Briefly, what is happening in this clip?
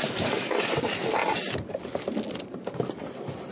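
Clear plastic bag and soft packing material rustling and crinkling as a boxed transistor radio is handled.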